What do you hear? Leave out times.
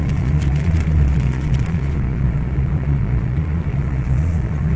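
Car cabin sound while driving: steady engine and road rumble, with light rain ticking on the windshield and roof.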